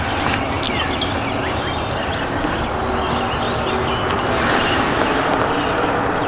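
Outdoor ambience: a steady high-pitched insect drone, with a bird's short chirping call about a second in and a few light clicks.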